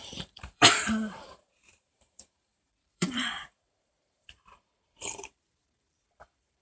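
A person gagging and coughing from a mouthful of cinnamon powder in short, separate bursts. The loudest comes about half a second in, another just before the middle, and softer ones follow.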